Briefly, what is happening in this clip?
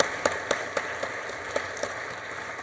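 Brief, light applause.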